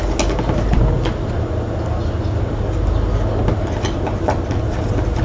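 Football trading cards being flipped and slid through by hand: scattered light clicks and rustles of card stock over a steady low hum.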